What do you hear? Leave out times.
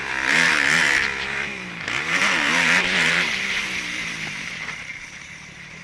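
Dirt bike engine revving up and falling back again and again under hard riding on a dirt track, with wind rushing over the microphone.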